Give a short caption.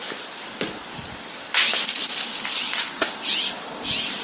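Stones clacking on a gravel riverbed and gravel crunching underfoot as a person gathers stones to throw: a few sharp clacks.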